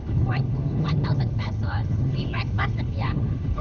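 A woman talking over a steady low rumble of wind buffeting the microphone.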